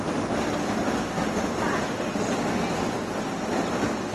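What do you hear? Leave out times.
Industrial gnocchi machine running, its motor and cutting mechanism making a steady, even mechanical noise as it turns out gnocchi.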